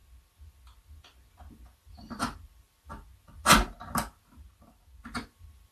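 Light, irregular metallic clicks and taps of needle-nose pliers on a small steel coil spring and rod as the spring is worked along the rod. The loudest click comes about three and a half seconds in, with a couple more near the end.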